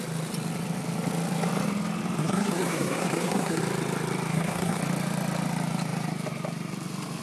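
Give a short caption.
Small engine of a youth quad (ATV) running while the quad circles through mud, its pitch rising and falling with the throttle.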